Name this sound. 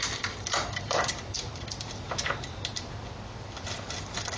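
idler pulley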